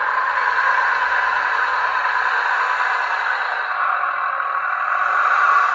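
Small electric drive motor and gearbox of an RC truck on a WPL D12 chassis running as it drives, a steady whine that swells slightly about five and a half seconds in.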